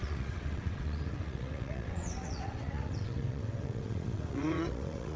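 Motor-vehicle engine rumble from street traffic, steady and low throughout, with a brief hum from the taster about four and a half seconds in.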